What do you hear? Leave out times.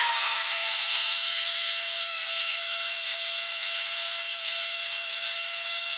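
Benchtop table saw running with a steady high motor whine while plywood is fed through the blade.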